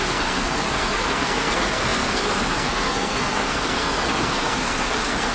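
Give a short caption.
Steady rain falling, an even hiss of many drops that holds unchanged throughout.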